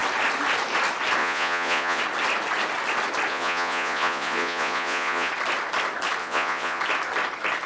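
Audience applauding, a dense steady clapping that begins abruptly and holds throughout.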